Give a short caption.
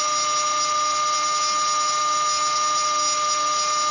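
CNC router spindle running at speed, its single-flute 1/4-inch carbide end mill cutting MIC6 cast aluminum plate dry in shallow 1 mm passes. The result is a loud, steady high-pitched whine over a hiss that does not change.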